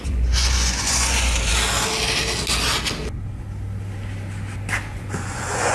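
Thread being pulled through the stitching holes of a leather knife sheath during hand-stitching: one long pull of about three seconds with a sharp click partway through, then a shorter pull near the end.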